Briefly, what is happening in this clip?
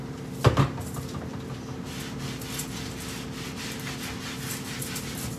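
Cloth wiping and rubbing on a kitchen cabinet door.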